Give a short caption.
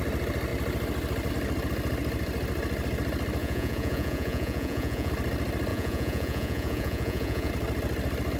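Motorcycle engine running steadily while riding a dirt road, heard from the bike itself with road and wind rush.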